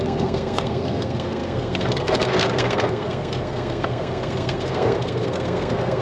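Torrential rain beating on a moving car's roof and windscreen, heard from inside the cabin, with the car's road noise running low beneath it.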